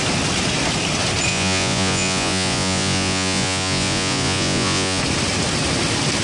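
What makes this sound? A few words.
rain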